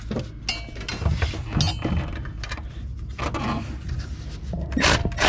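Ratchet clicks and metal-on-metal clinks as a bolt on the alternator's adjusting bracket is tightened, ending with a loud burst of noise lasting about half a second.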